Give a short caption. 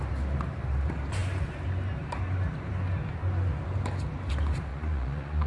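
Tennis ball struck by rackets and bouncing on a hard court during a rally.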